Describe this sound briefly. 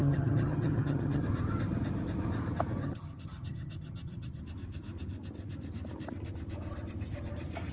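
A corgi panting quickly and steadily close to the microphone, as a dog does to cool off on a hot day.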